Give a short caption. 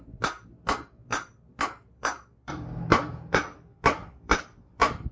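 Hand hammer forging a red-hot leaf-spring steel knife blade on a steel post anvil.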